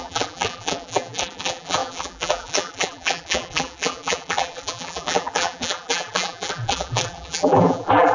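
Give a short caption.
A Winter Waite tarot deck being shuffled by hand.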